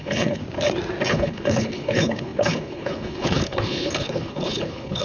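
Ratchet wrench with a hex (Allen) bit socket clicking as it is swung back and forth, turning a rear brake caliper bolt. The clicks come in an even rhythm of about two a second.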